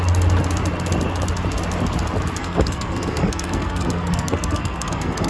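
Wind rumbling on a handheld phone microphone, with scattered soft footsteps on a paved trail.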